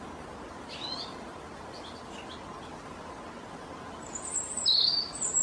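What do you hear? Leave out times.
European robin singing.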